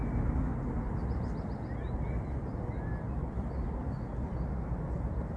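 Outdoor ambience: a steady low rush of wind or distant traffic, with small birds giving a few faint chirps and one short rapid trill in the first half.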